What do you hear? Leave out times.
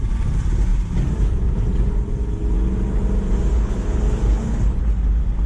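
Toyota 1UZ-FE VVT-i 4.0-litre V8 in a Mitsubishi Delica van heard from inside the cab while driving, now running through a fitted exhaust and sounding quiet.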